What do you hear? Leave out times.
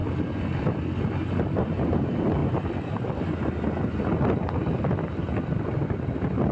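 Wind buffeting the microphone, mixed with engine and road noise from a motorbike being ridden at a steady speed.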